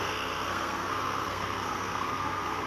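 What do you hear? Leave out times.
Tractor engine running steadily under load, driving a wheat thresher through its PTO shaft as straw is fed into the machine.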